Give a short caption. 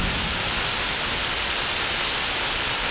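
Thunderstorm: steady heavy rain hissing.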